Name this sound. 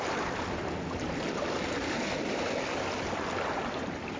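river water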